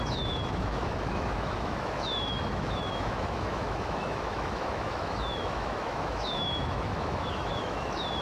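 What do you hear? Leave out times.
Gusty wind buffeting the microphone over a steady rush of rain and flowing water.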